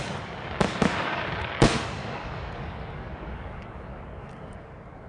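Large aerial firework shells going off: four sharp bangs in the first two seconds, then a rumbling echo that slowly fades away.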